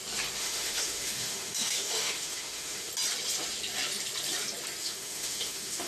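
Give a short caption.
Batter-coated potato cubes deep-frying in hot oil, a steady sizzle, with a few sharp clicks as a metal slotted spatula stirs them against the pan.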